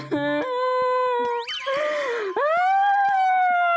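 A boy wailing in long, drawn-out cries. His voice jumps sharply upward and breaks near the middle, then he holds one long cry.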